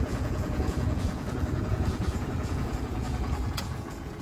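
Small boat's outboard motor running underway, a steady low rumble mixed with rushing noise. A single sharp click comes near the end.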